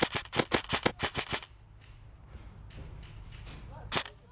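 Airsoft rifle firing a fast string of sharp cracking shots, about a dozen in the first second and a half, then a pause and two more shots near the end.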